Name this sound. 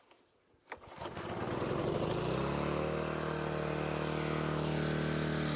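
lawnmower engine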